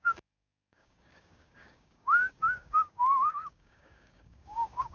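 A person whistling a tune in short bursts of quick, gliding notes, with gaps between the phrases.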